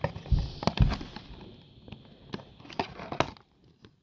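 Cardboard packaging and its tray being handled while an action figure is slid out, with scattered rustles and light clicks and a couple of soft thumps about half a second in.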